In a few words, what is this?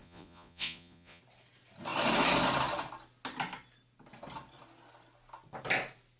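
sewing machine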